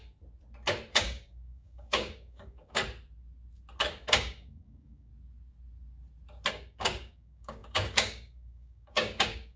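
A Saab's manual gearbox shift linkage clunking as it is run through the gears, with sharp knocks mostly in pairs and a short pause midway. The run-through is a check of how much play is in the shifter cables and linkage before new shifter base bushings and a reinforcement clamp go in.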